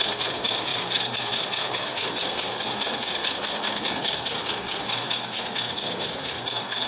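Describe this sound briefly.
Live-steam model locomotive (Accucraft Ruby) under steam, its exhaust chuffing in a rapid, even beat over a constant hiss of steam.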